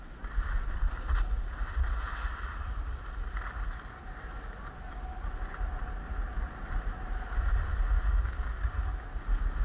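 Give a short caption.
Wind buffeting the microphone during a ski descent, a steady low rumble, with the hiss of skis sliding over packed snow.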